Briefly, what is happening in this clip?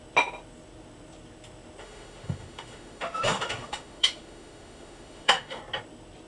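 Dishes and cutlery handled at a kitchen counter: irregular clinks and knocks.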